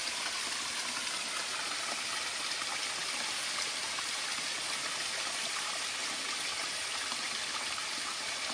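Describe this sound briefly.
Shallow mountain stream running and trickling over rocks: an even, steady rush of water with no change in level.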